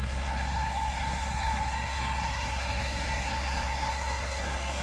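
Milwaukee cordless air plunger's motor starting up and running with a steady whine, building air pressure to blast a blockage out of a toilet drain.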